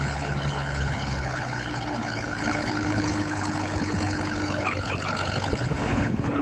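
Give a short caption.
Heavy truck's diesel engine running hard under load as its wheels churn through deep mud.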